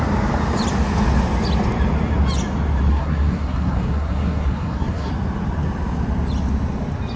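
Street ambience: a steady low rumble of traffic with a car driving through, and a handful of short, high bird chirps scattered across it.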